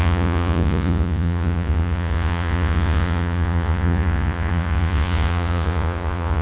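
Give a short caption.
Street traffic heard from a slowly moving vehicle.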